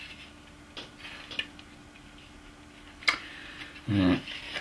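Light clicks and taps of a TV power supply circuit board being handled and turned over, the sharpest a little after three seconds in, followed by a brief low sound about four seconds in, over a faint steady hum.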